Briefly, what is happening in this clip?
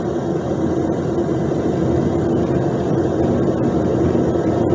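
Steady in-cabin drone of a car cruising, engine and tyre noise.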